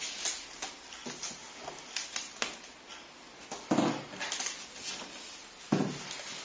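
Clear plastic stretch film being pulled off a hand roll and wrapped around a cardboard box: quiet crinkling and crackling, with two louder dull thumps against the box, about halfway through and near the end.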